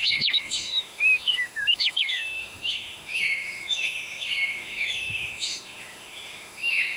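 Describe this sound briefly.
Small birds chirping and chattering continuously, many quick high calls overlapping one another.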